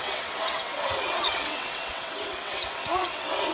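A basketball being dribbled on a hardwood court, a string of low thumps, over the steady murmur of a large arena crowd.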